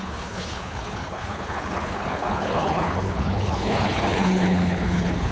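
A road vehicle passing by: engine and tyre noise with a low hum, swelling to a peak about four seconds in and then fading.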